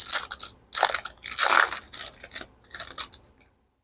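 Foil trading-card pack wrapper being torn open and crinkled by hand, in a few short crackling rips.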